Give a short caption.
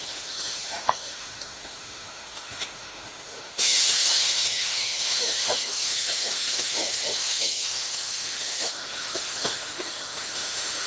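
Food sizzling in hot oil in a metal wok, with occasional clicks from stirring.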